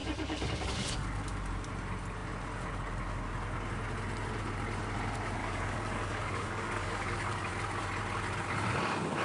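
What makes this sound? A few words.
diesel engine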